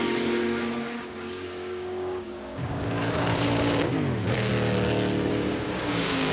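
Racing cars passing close by at speed one after another, each engine note falling in pitch as the car goes past. The loudest pass comes about halfway through.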